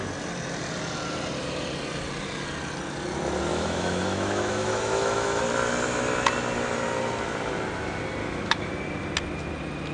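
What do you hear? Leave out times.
Road traffic on a city street.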